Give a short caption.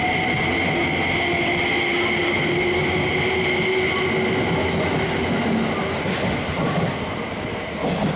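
E261 series electric multiple unit pulling away, its traction motors whining in steady tones that slowly rise in pitch as it gathers speed over the rumble of its wheels.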